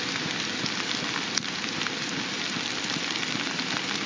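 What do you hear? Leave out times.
A pan of shredded potatoes, green peppers and onions sizzling on a camp stove: a dense, steady crackle with many small pops.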